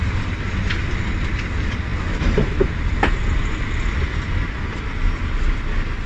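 Intercity coach heard from inside the cabin while driving on a wet road: a steady low rumble of engine and tyres with an even hiss. A couple of short sharp clicks or rattles come about one and three seconds in.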